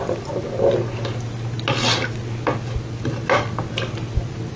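A utensil stirring rice, chickpeas and water in a metal pot, with scattered knocks and scrapes against the pot; the sharpest knock comes about three and a half seconds in. A faint low hum runs underneath.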